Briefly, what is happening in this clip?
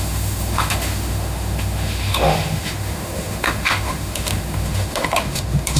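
Scattered clicks and clinks of a spoon and bowl against a metal kadai of simmering vegetables as the ground masala paste is added, over a steady low hum.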